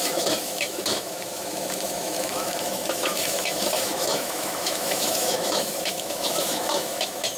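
Egg fried rice sizzling in a wok while a metal ladle stirs and scrapes through it, with frequent, irregular sharp clinks of the ladle striking the wok.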